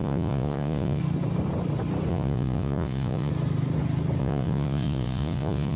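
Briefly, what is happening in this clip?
Street traffic heard from a moving vehicle: continuous vehicle and road noise.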